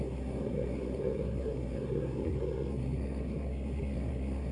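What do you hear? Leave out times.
Robin DR400 light aircraft's four-cylinder piston engine and propeller droning steadily, heard inside the cockpit on final approach.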